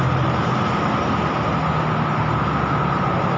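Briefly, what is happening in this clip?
Steady traffic noise.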